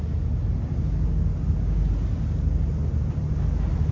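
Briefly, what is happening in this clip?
Harbour ferry under way: a steady low rumble from its engine, with wind buffeting the microphone on the open deck.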